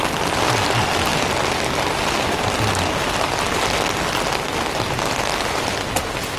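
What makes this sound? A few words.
rain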